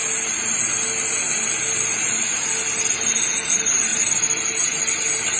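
Abrasive waterjet cutting head of a ONEJET50-G3025 machine cutting through a slab: a steady, loud hiss of the high-pressure jet, with a faint pulsing hum underneath.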